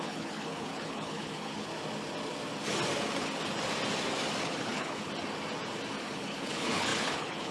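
Diesel engine of heavy demolition machinery running steadily, with two swells of louder noise, about two and a half seconds in and again about six and a half seconds in.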